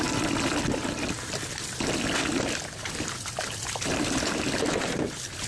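Tap water running and splashing into a stainless steel sink as dishes are rinsed under it, with a few sharp knocks of dishes being handled, the loudest about half a second in.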